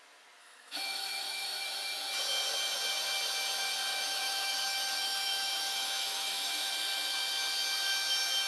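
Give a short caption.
Stepper motors of a 3040 desktop CNC router driving its axes in an air run with no cutter: a steady whine of several tones that changes pitch with each move.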